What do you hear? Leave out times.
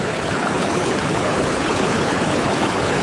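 River water rushing in a steady, even stream.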